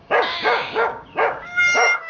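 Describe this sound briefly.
A dog barking over and over in short sharp barks.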